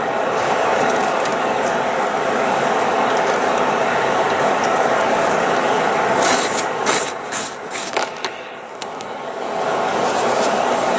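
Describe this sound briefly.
Steady rushing noise in an airliner lavatory.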